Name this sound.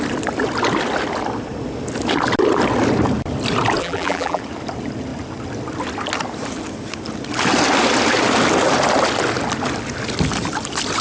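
kayak paddle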